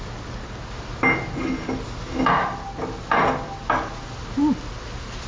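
A machined metal ring knocking and clinking against a bore as it is test-fitted by hand, about five sharp ringing knocks, over a steady low hum.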